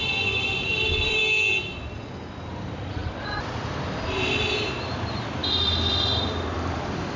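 Street traffic with vehicle horns honking over a steady low rumble: one long honk of about two seconds, then two shorter honks.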